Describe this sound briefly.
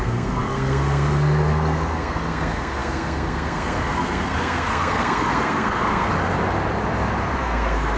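Street traffic: cars and vans driving past one after another, engine hum and tyre noise swelling and fading as each goes by.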